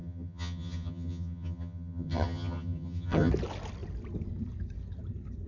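Water sloshing and lapping around a small boat, with one sharp knock about halfway through, the loudest sound here.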